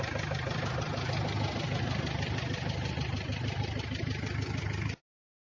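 Vehicle engine idling with a steady low rumble; it cuts off suddenly a little after four and a half seconds in.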